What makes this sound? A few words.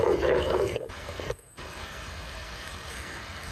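sizzling pan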